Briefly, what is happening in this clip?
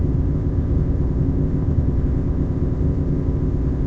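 Cabin noise of an Airbus A321neo taxiing: a steady, heavy low rumble of the idling engines and the rolling airframe, with a faint steady whine above it.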